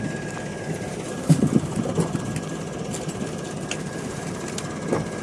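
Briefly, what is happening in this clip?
Massey Ferguson tractor engine idling steadily.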